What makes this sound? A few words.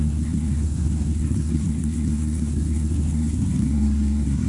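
car engine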